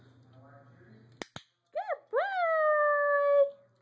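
Two sharp clicks, then a dog whining: a short rising-and-falling whine, then a longer one that rises and holds steady for over a second.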